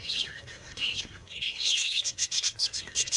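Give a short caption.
A flock of caged zebra finches calling.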